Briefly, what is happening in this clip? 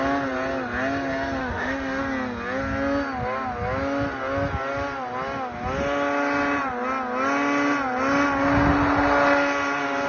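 Snowmobile engine revving.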